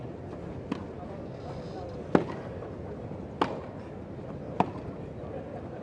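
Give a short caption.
Tennis racquets striking the ball back and forth in a long baseline rally.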